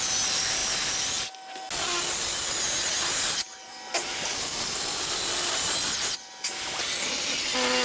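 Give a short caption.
Handheld electric circular saw cutting shallow grooves into a wooden panel, its loud cutting noise breaking off abruptly several times.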